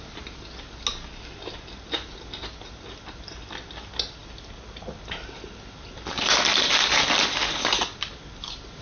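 A paper takeaway bag rustling and crinkling loudly for about two seconds, some six seconds in, as a hand rummages in it. Before that, only a few faint clicks of chewing.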